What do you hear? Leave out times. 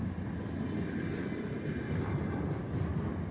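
Container flat wagons of a long freight train rolling past close by: a steady rumble and rush of steel wheels on the rails, with repeated sharp clicks as the wheels run over the track.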